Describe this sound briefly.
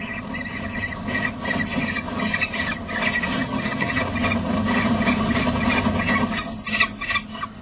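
Peregrine falcon chicks begging at feeding time.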